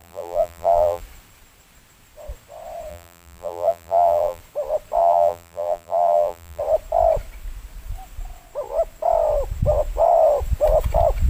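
Spotted dove cooing in repeated phrases of several low, rounded notes, with two longer runs of coos in the middle and toward the end. A low rumble comes in under the last phrase.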